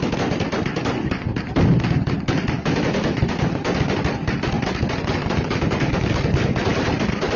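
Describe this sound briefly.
Celebratory gunfire.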